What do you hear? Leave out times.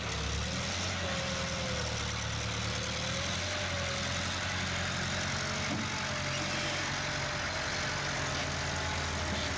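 Diesel farm tractor engine running steadily as the tractor drags a rear blade through loose soil, with a faint whine above it that wavers in pitch.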